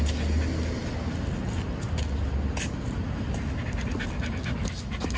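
Irish wolfhound panting as it walks on the leash, over a low rumble that comes and goes.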